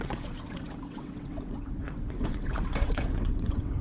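Water trickling and splashing as a pool vacuum hose is pulled out of the pool and drains back into the water, with a few light splashes and knocks and a faint steady hum underneath.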